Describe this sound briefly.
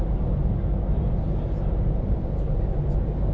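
Scania P410 truck's diesel engine running steadily at cruise, a low drone with road and tyre noise, heard from inside the cab.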